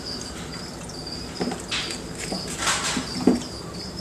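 Crickets chirping in a steady, high, pulsing trill. In the second half come a few soft rustles and knocks of hands moving in a plastic tub lined with newspaper.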